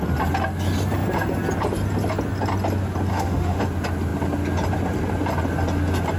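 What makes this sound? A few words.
bulldozer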